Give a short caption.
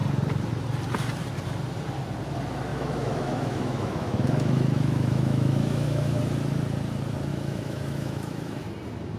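Background motor traffic.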